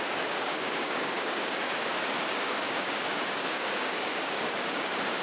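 A creek cascading over boulders in small falls, making a steady, loud rush of water.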